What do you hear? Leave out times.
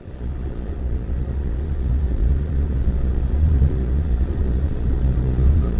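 Steady low rumble of a moving express train heard from inside an air-conditioned coach, wheels running on the rails.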